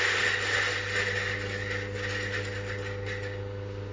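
Mahlkönig EK43 coffee grinder running, its motor humming steadily while it grinds beans into a cup at a coarse V60 setting. The crunching grinding noise thins out gradually as the beans run through.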